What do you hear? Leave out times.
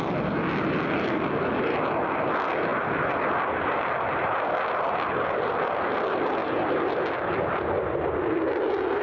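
Mitsubishi F-2 fighter's F110 turbofan jet engine, heard as a loud, continuous jet noise during display flying.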